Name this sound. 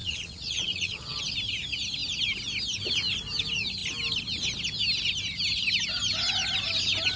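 chicken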